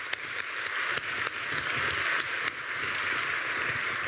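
An audience applauding steadily, many hands clapping together.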